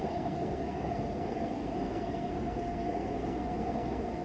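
Steady, muffled rush of shallow river current flowing over stones, with a faint steady hum under it.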